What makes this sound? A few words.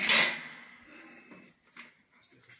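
block machine vibrator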